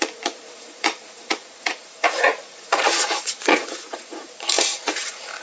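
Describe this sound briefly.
A screwdriver turning out a small screw from a laptop's plastic bottom case, and the laptop being handled: scattered light clicks, ticks and scrapes.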